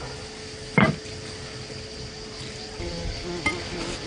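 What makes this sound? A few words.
insect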